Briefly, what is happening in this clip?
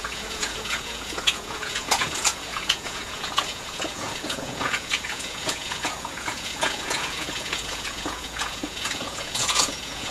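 Jindo dogs eating Korean melon from a hand: many small wet chewing and lip-smacking clicks.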